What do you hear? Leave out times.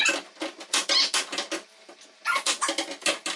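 A rapid run of short squeaks, scrapes and clicks in spurts, as a tool is worked in at the Volvo 145's tailgate to reach its latch. The latch has to be forced open this way because the outside release does nothing while parts of the inner linkage are missing.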